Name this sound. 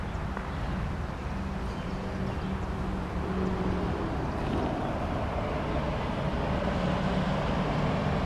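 vehicle engine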